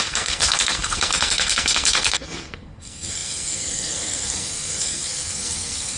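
An aerosol can of matte clear varnish shaken hard for about two and a half seconds, its mixing ball rattling in quick clicks. About three seconds in comes a steady spray hiss as the clear coat goes on.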